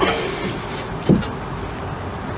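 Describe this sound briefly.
A few scattered clicks and knocks from tools and brake caliper parts being handled while the caliper is refitted.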